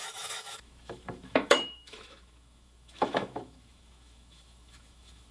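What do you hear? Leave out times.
A few short rubbing and scraping strokes of hand sanding on a steel cleaver blade.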